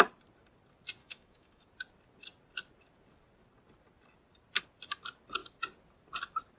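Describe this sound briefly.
Scattered sharp clicks, cracks and knocks of old rotten roof boards and roofing being pried up and broken with a hand tool, in no steady rhythm.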